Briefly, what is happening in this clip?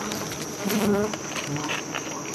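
Wild honeybees buzzing steadily around their open comb, with small clicks throughout.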